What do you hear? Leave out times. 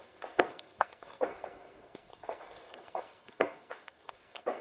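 Footsteps of a hiker climbing steps made of old wooden railway ties.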